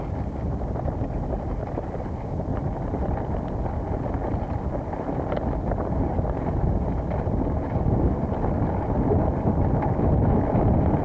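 Wind buffeting the microphone with a steady low rumble, typical of a mountain bike being ridden on a trail, with a few faint clicks. It grows louder near the end.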